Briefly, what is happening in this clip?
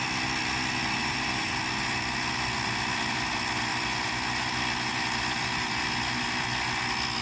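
Carsun cordless battery tyre inflator running steadily as its small electric compressor pumps air into a small wheel's tyre.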